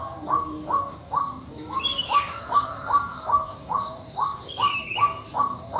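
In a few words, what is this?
frog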